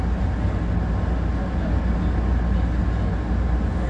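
Steady low rumble of a Hankyu 1000 series train running, heard from inside the car.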